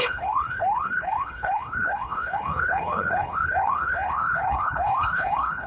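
Ambulance siren on a fast yelp: quick rising sweeps, about three a second, over the low rumble of motorcycle engine and road noise.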